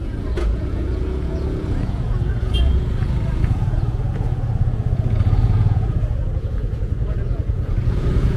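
Busy street ambience: small motorcycle and scooter engines running and passing, over a steady traffic rumble, with the voices of passers-by chatting.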